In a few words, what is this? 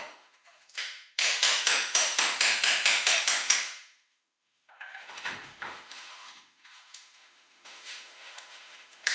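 hammer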